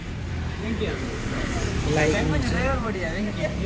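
People talking over a steady low rumble of a vehicle engine running.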